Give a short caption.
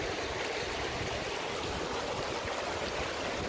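Mountain river running fast over rocks and small rapids: a steady rush of water.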